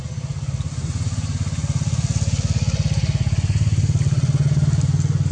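An engine running with a steady low throb that grows louder from about two seconds in and eases off near the end.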